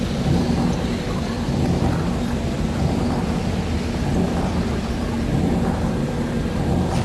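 A steady, deep rumbling drone with an even hiss above it and no distinct knocks or calls.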